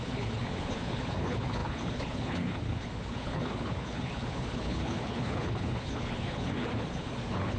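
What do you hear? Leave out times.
Steady rumble of a moving vehicle heard from inside the cabin: engine and tyre noise on a snow-covered road.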